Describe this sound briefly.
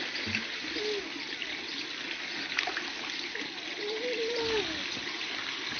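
Koi pond water trickling and splashing steadily at the surface. A few faint, wavering pitched sounds come and go in the background.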